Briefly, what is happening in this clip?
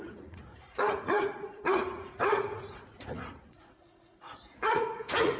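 German shepherd dog barking in runs of several quick, fairly high-pitched barks.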